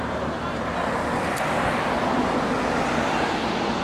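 A car driving past on the street, its tyre and engine noise swelling to a peak a little over halfway through and then fading.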